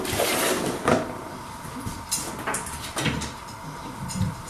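A sharp knock, then a few lighter knocks and rustles as items are handled and moved on a kitchen worktop.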